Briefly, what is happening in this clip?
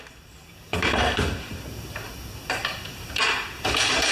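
Metal parts of a Craftsman snowblower clanking, knocking and rattling as the handlebar assembly is worked loose from the body. The sound is an irregular string of sharp knocks and scraping rattles.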